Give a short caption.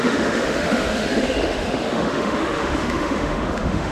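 Steady rush of flowing river water, with some wind on the microphone and a few faint knocks.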